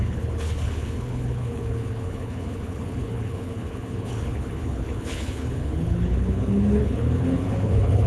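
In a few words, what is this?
truck engine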